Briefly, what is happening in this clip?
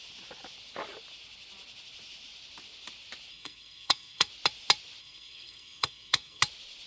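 Steady high drone of insects.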